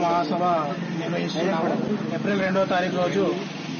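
A man speaking Telugu in continuous speech.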